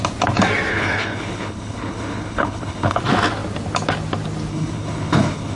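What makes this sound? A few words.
handling noise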